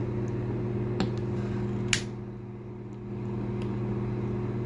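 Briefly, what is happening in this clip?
Long-nosed click-trigger utility lighter lighting a tealight: a soft click.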